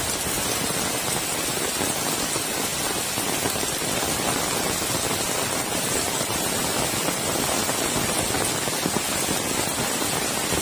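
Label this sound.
rain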